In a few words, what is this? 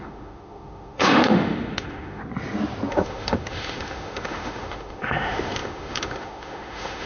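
rifle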